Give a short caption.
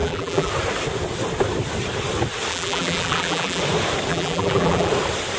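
Steady wind noise on a helmet-mounted camera's microphone while windsurfing, mixed with water rushing and splashing past the board.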